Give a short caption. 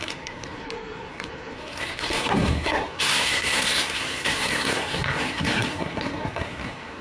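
Tissue paper crinkling and rustling as a pair of sneakers is handled and lifted from a packed shoebox.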